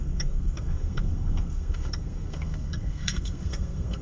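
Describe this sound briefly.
Steady low engine and road rumble inside the cabin of a Range Rover Sport SDV6, whose engine is a 3.0-litre V6 diesel.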